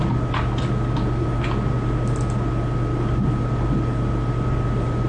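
Computer mouse clicking a few times, some clicks in quick pairs, as folders are opened, over a faint steady electrical hum.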